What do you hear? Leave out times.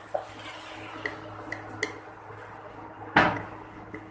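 Scattered light clinks and knocks of a spoon and dishes being handled, about ten in all.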